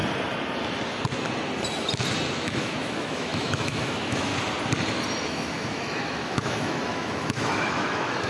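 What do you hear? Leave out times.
A basketball bouncing on a hard tiled floor: a few scattered thuds over a steady background hubbub of a large hall.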